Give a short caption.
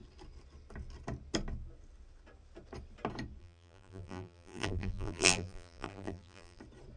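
Irregular clanks, knocks and clicks of a hand wrench and tools being worked on an old backhoe's bare steering column, some of them sharp metal hits.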